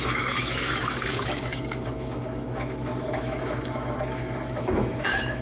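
Water poured from a cup into a pot of mushroom masala, splashing onto the food and tapering off within the first couple of seconds; this is the cooking water for the biryani rice. After it comes a faint steady hum, and then two sharp knocks of the metal ladle against the pot near the end.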